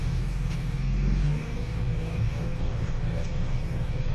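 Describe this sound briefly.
JCB backhoe loader's diesel engine running as the machine drives on, a low rumble heard from inside the cab.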